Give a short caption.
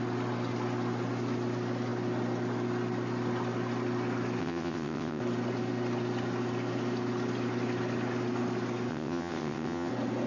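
Reef aquarium's pumps and water circulation running: a steady low hum with an even wash of moving, trickling water.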